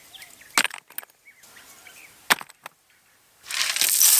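Two sharp knocks, then a shovelful of one-inch gravel poured into a dug hole, a loud rattling hiss of stones that starts near the end.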